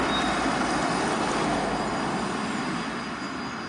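Road traffic noise: a passing vehicle's steady rush slowly fading away, with a faint steady high-pitched tone over it.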